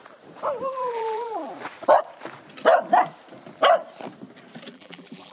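A dog whines once, a long wavering cry that drops at its end, then barks four short loud barks over about two seconds.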